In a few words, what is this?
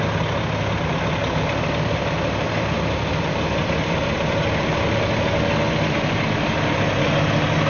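truck engine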